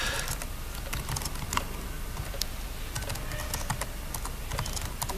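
Laptop keyboard typing: faint, irregular keystrokes.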